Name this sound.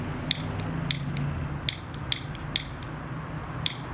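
fire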